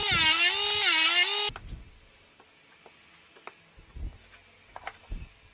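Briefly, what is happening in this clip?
Electric motor of a homemade drum sander running in three bouts, each starting and stopping abruptly with a steady whine. The pitch drops and wavers as a board is pressed against the spinning sanding drum.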